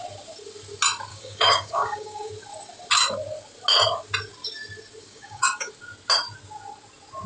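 Metal spoon tapping and scraping against a small metal kadai, knocking fried coconut pieces out into the batter: about six sharp clinks at uneven intervals, the loudest a little past the middle.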